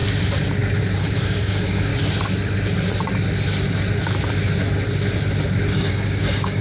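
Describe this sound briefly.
A small engine runs steadily throughout.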